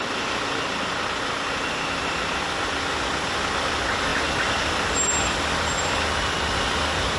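Parked school bus idling: a steady, even engine noise with no change in speed.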